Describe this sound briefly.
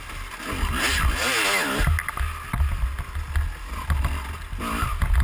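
2004 Kawasaki KX250 250cc single-cylinder two-stroke dirt bike engine revving up and down again and again while being ridden, heard through a helmet-mounted camera. Heavy wind rumble on the microphone and scattered knocks from the bike hitting bumps are mixed in.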